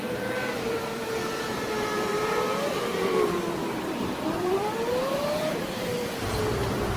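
Engines of passing motor vehicles, their pitch rising and falling as they go by, over a steady high hiss; a low rumble comes in near the end.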